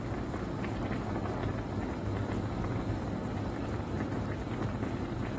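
Chicken adobo with potatoes simmering in an aluminium pot on a gas burner: a steady bubbling with many small pops.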